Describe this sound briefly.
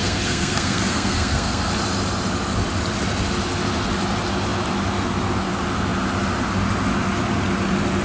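Claas Lexion 760 TT combine harvester running steadily under load while harvesting maize with its nine-row Geringhoff corn header.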